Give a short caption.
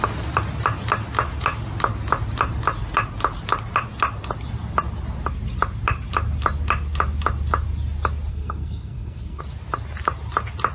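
Knife chopping garlic cloves on a round wooden chopping board.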